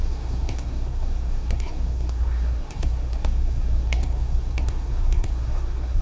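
Computer mouse and keyboard clicks: a string of sharp clicks, many in quick pairs like double-clicks, over a steady low hum.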